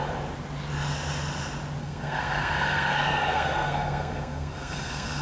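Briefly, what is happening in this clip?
A woman's slow, audible breathing while she holds a deep forward-bending yoga pose: five faint breaths, longer ones alternating with shorter ones. A faint steady low hum runs underneath.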